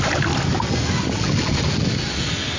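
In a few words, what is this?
wind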